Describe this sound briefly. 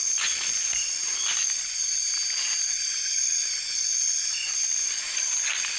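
Night chorus of insects such as crickets, a steady high-pitched trilling with a pulsing layer, with a few scattered footsteps and rustles in undergrowth.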